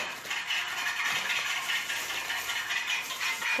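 Thin plastic grocery bag rustling and crinkling as it is handled, in a quick irregular run of small crackles.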